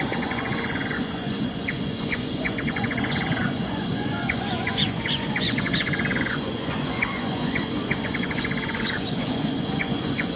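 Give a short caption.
Insects chirping.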